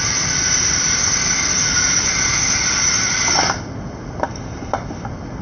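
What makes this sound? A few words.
RC excavator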